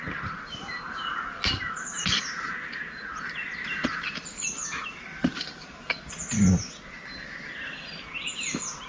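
Two sharp knocks about one and a half seconds in, then a few fainter ones, from a hand adze (keser) chopping into the soil to earth up tomato plants. Small birds chirp throughout with repeated short falling calls.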